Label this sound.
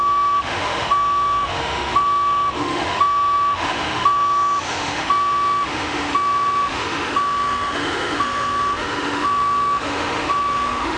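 boom lift alarm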